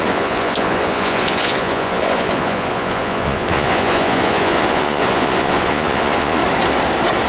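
Steady wind blowing across the microphone, with scattered light clicks and ticks from plastic bleach bottles turning on their stick and wire mounts.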